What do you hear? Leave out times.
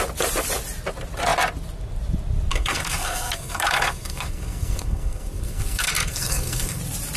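Plastic wrapping rustling and crinkling in irregular bursts as a new plastic mixer-grinder body is unpacked and handled.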